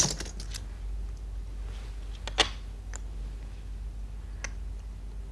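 Go stones being set onto a large magnetic demonstration board: a sharp click just after the start and another about two and a half seconds in, with a few fainter taps later, over a low steady hum.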